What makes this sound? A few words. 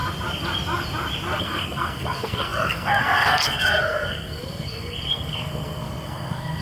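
rooster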